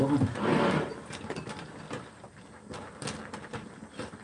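Pot of clam sujebi simmering on a portable gas burner: scattered soft ticks and pops as the clams at the bottom of the pot pop in the boiling broth.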